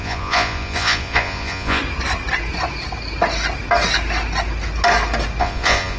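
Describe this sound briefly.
A spatula scraping and knocking against a nonstick frying pan as dry spice powders are stirred and roasted, in irregular strokes with sharper knocks now and then.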